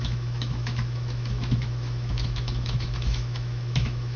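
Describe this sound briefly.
Computer keyboard being typed on in short irregular runs of key clicks, entering login credentials, over a steady low hum.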